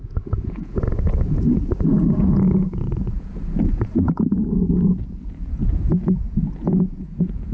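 Stream water heard through a submerged camera's housing: a muffled low rumbling and gurgling, with many short clicks and knocks scattered through it.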